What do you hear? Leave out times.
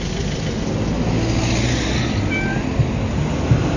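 Street traffic noise.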